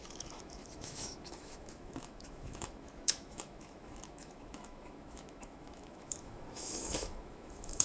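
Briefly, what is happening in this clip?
Close-up eating of mala-spiced crayfish: wet chewing and sucking at the shells, with clicks and crackles of shell and several louder hissing slurps.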